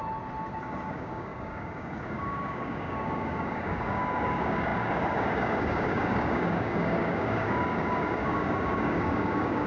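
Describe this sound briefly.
KRL Commuterline electric multiple unit pulling into the station and running past along the platform.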